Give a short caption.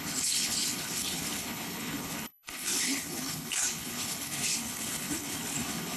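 Fried crab pieces being stirred into hot spiced masala in a pan: a steady frying sizzle.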